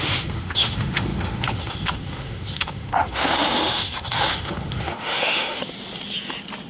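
Close-up eating sounds: chopsticks clicking and scraping against a bowl, with bursts of slurping and chewing as saucy rice with shredded pork is shovelled into the mouth, three longer bursts among many short clicks.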